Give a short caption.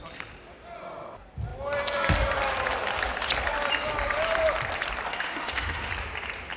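Table tennis ball clicking sharply off bats and table in quick rallies.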